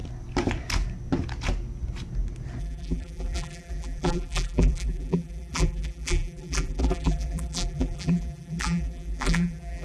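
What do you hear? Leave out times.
Glossy, stretchy slime being squeezed and worked by hand, giving off irregular small clicks and pops from air pressed out of it.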